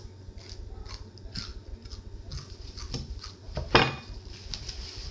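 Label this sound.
chewing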